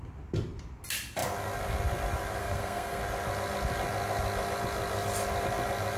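Tilt-head stand mixer: two knocks as its head is lowered and locked onto the bowl, then the motor starts about one and a half seconds in and runs steadily, beating red velvet cake batter in a stainless steel bowl.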